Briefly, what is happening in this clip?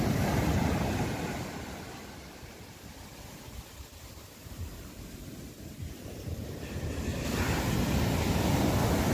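Sea waves washing onto the shore.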